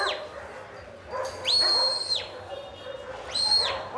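Dogs barking and yelping, with three sharp, high, steady whistles of about half a second each, near the start, about two seconds in and near the end.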